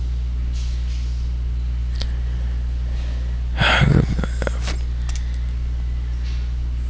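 Steady low electrical hum picked up by a headset microphone. About three and a half seconds in comes a brief burst of noise, then a few sharp clicks.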